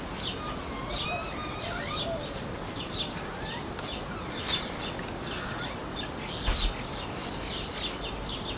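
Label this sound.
birds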